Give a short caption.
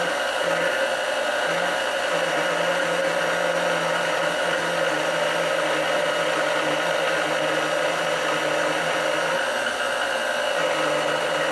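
KitchenAid stand mixer motor running steadily, driving a pasta cutter attachment while a sheet of dough is fed through and cut into strands. Its hum holds an even pitch and level throughout.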